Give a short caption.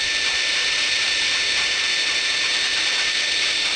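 Forced-air dog grooming dryer running steadily, its motor giving a high whine over the hiss of air blowing out of the hose onto a dog's coat.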